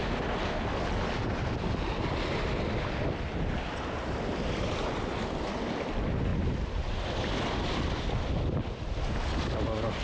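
Sea waves washing and splashing against a rocky breakwater, with wind buffeting the microphone in a steady low rumble.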